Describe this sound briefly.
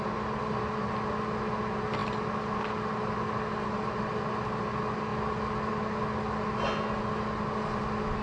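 Welding machine running with a steady electrical hum and fan noise, with a few faint clicks now and then.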